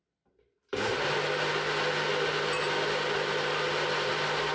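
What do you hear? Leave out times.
Enkho personal blender running.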